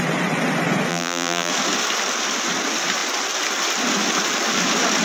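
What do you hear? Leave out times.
Loud, steady storm noise of typhoon wind, rain and fast-flowing floodwater on phone microphones.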